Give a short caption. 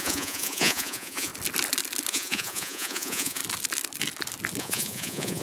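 Plastic wheels of a child's push-handle tricycle rolling over gritty, icy pavement, with footsteps: a dense, irregular crackle of small gritty clicks and crunches.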